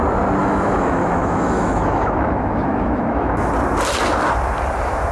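Steady low rumble of wind on the microphone, with the faint high whine of the small twin electric motors of an RC plane fading out in the first half as it glides in to land. About four seconds in comes a brief rush of noise.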